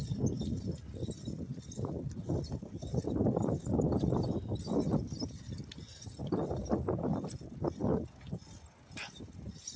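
Wind buffeting the microphone of a phone carried on a moving bicycle: a loud, rough low rumble that swells and drops and eases off near the end.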